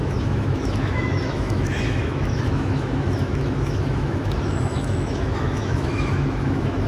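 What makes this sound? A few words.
animal calls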